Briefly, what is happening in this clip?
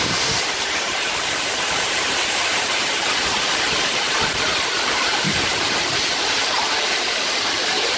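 Steady rush of running water at a water park, with faint voices of people in the background.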